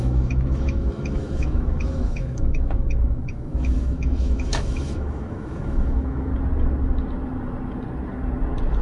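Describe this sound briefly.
Inside a car waiting at an intersection.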